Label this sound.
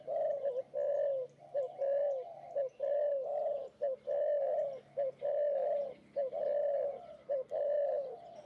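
dove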